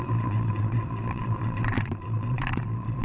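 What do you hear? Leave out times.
A motor vehicle's engine running steadily at road speed, with tyre and wind noise, picked up by a camera mounted outside the vehicle. A low hum and a higher steady whine run under it.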